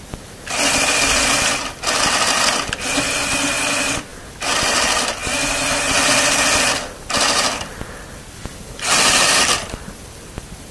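LEGO Power Functions electric motor spinning two propellers through Technic gears out of water, a steady buzzing whine with gear noise. It is switched on and off in about seven short spells of half a second to two seconds.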